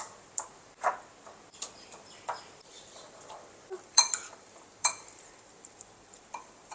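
A metal fork and a wooden spoon clinking and knocking against a ceramic bowl as potato pieces are tossed in sauce: about a dozen light, irregular clinks.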